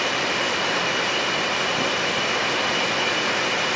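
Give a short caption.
Heavy-lift machinery running steadily: an even machine noise with a constant high whine.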